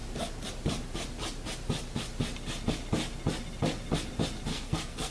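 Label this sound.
plastic wrap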